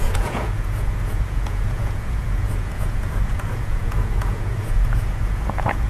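Stylus scratching across a drawing tablet in short, separate strokes as lines are drawn, over a faint low hum.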